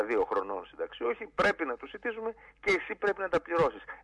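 Speech only: a voice talking over a telephone line.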